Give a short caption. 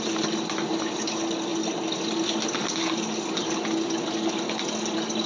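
Turtle aquarium's filter return pouring water into the tank, a steady splashing rush over a low steady hum from the pump motor, with a few brief ticks.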